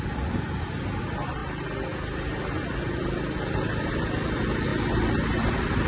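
Steady engine and road noise from a motorbike riding along a paved street, a low rumble that grows a little louder near the end.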